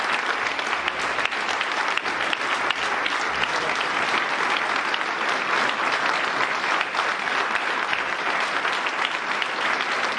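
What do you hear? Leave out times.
An audience applauding: many people clapping together at a steady level, without a break.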